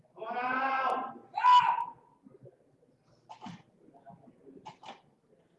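Shouting during a bench-press attempt: one long, strained yell and then a shorter shout, followed by a few short sharp knocks.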